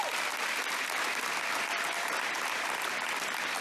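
Audience applauding steadily and slowly tapering off, with a short high whistle at the start.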